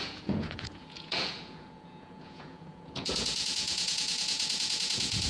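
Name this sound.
oven igniter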